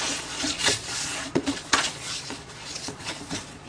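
Thin cardstock being folded and creased by hand: papery rustling and scraping, with a few sharp crinkling clicks as the folds are pressed in.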